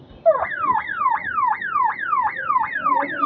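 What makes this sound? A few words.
siren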